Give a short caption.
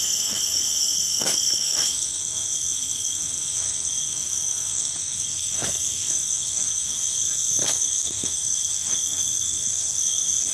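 Loud, steady, high-pitched chorus of insects.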